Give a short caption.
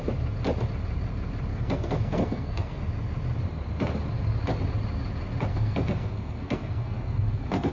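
Kerala temple fireworks (vedikettu) going off in a continuous barrage: aerial shells and crackers bursting in rapid, irregular bangs and crackles over a steady low rumble.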